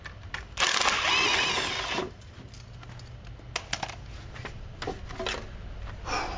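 Cordless electric ratchet spinning out an exhaust manifold bolt for about a second and a half, its motor whine wavering under load. This is followed by a few light metal clicks and knocks as the loosened manifold is worked free.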